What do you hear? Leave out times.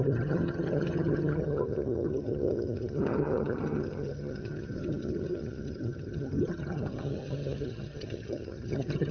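Scuba diver's regulator underwater.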